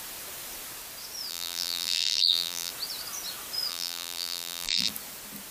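Small garden birds chirping faintly in the background, broken by a short, loud rustling burst near the middle. About four and a half seconds in comes a brief flutter with a soft thump as a wood pigeon lands on the rim of the stone bird bath.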